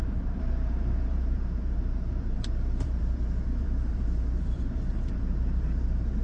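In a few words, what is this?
car interior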